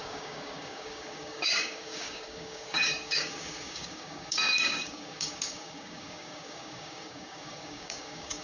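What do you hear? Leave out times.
Stick (MMA) welding arc from an inverter welder at 196 amps. A few short metallic clicks come first.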